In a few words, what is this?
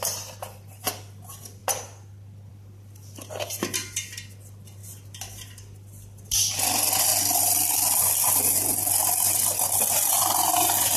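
milk mixer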